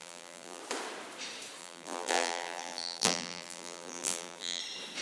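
A squash rally: the ball is struck by rackets and smacks off the court walls in about five sharp cracks that ring in the court, the loudest about three seconds in. Short high squeaks of court shoes on the wooden floor come between the later hits.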